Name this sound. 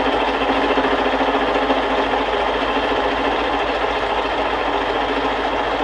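metal lathe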